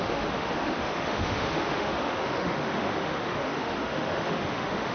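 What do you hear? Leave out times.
Steady rush of a whitewater river wave breaking and foaming along both sides of a canoe as it surfs in place on the wave.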